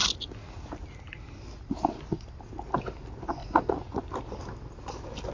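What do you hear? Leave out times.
Young macaques eating yellow fruit: faint, irregular chewing and smacking, soft wet clicks and small crunches at uneven intervals.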